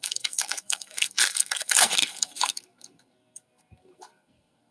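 Foil wrapper of a football trading-card pack crinkling and tearing as it is ripped open, a dense crackle lasting about three seconds and loudest near two seconds in. A few faint ticks of the cards being handled follow.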